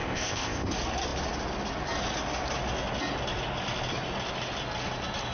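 Engine idling steadily with a low hum, with a few knocks near 1, 2 and 3 seconds in as boxes are loaded into a car's open boot.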